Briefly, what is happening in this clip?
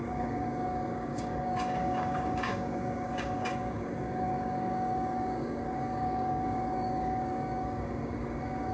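Electric train running steadily, heard from inside the driver's cab: a constant rumble with a steady hum and a fainter whine.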